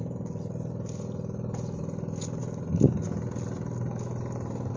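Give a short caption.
Boat engine running steadily, with a few sharp knocks on top.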